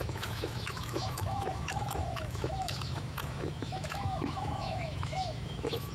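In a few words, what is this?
chewing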